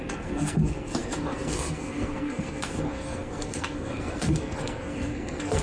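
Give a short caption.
Cardboard box being knocked and scuffed as a Newfoundland dog noses and bites at its holes for an apple slice: a few dull knocks.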